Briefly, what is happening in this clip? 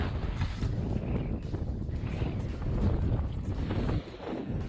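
Wind rushing over an action-camera microphone while skiing fast down a steep chute, with skis scraping over crusted snow through the turns.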